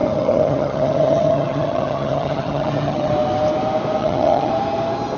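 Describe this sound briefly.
Electric multiple unit pulling away, the whine of its traction motors rising steadily in pitch as it gathers speed.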